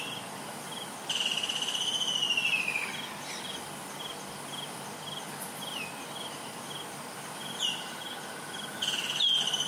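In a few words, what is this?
car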